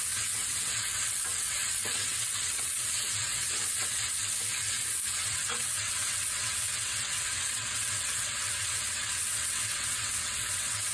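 Chopped fresh methi (fenugreek) leaves sizzling in hot oil in a non-stick pan as they are sautéed, stirred with a wooden spatula that knocks and scrapes the pan now and then. A steady low hum runs underneath.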